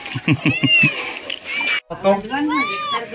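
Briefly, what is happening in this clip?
A kitten meowing several times: short, high, arching calls.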